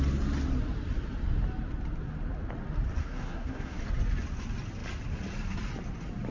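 A motor vehicle's engine running with a low hum that fades out about a second in, leaving general city street noise.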